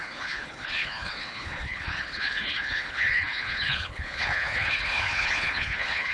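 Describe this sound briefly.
A continuous din of many birds calling over one another.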